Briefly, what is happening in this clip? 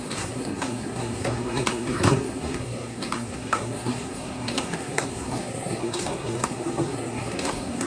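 Semi-automatic cone ice cream crimping machine running with a steady motor hum.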